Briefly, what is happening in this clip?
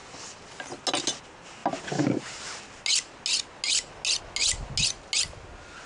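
Rasping scrapes: a couple of sharp knocks.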